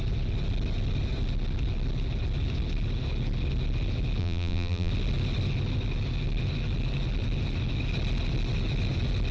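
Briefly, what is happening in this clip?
A train running along the track, heard from inside the cab: a loud, steady low rumble with a steady high-pitched whine above it.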